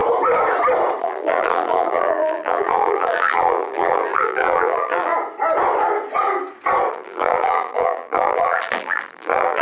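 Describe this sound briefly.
Several shelter dogs barking at once, a loud, continuous din without letup.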